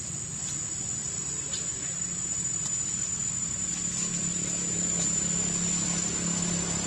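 Low steady hum of a motor engine, growing louder and more tonal about halfway through, with a thin, steady high-pitched whine above it.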